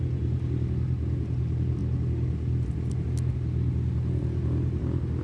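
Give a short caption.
Kawasaki Z1000's inline-four engine idling steadily while stopped at a light.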